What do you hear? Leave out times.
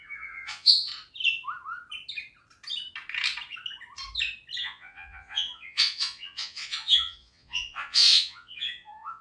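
Budgerigar warbling: a long, unbroken chatter of quick, varied chirps, clicks and squeaks.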